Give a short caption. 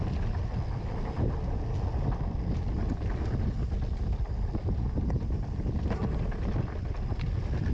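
Mountain bike riding at speed on a dirt forest trail: steady wind buffeting the camera microphone, over the rumble of knobby tyres on dirt and frequent short knocks and rattles from the bike hitting bumps.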